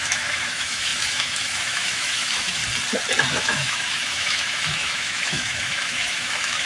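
Diced potatoes, onions and mushrooms frying in oil in a skillet on high heat: a steady sizzle, with a few soft scrapes and knocks of a spatula stirring them, a cluster about two and a half seconds in and single ones later.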